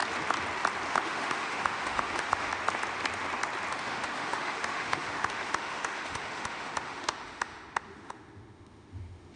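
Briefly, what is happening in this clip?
Large audience applauding, a dense steady patter of many hands clapping.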